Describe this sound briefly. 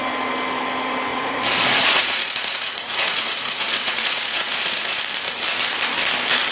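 Stick-welding arc from a cheap 115 V flux-core welder's AC output, set to maximum and run through a spliced-on stick electrode holder, crackling and sizzling. It comes in several runs.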